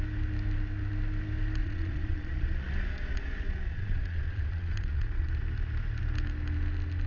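Yamaha Sidewinder snowmobile's turbocharged three-cylinder four-stroke engine running at trail speed, its pitch easing down about two and a half to three and a half seconds in and climbing again near the end as the throttle changes. Track and snow noise run underneath, with a few light ticks.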